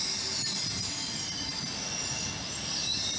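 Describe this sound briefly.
Italo EVO (ETR 675) high-speed electric train running slowly through the station with a steady rumble from its wheels on the track.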